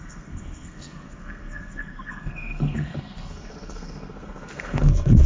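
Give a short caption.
Birds chirping and calling in short high notes.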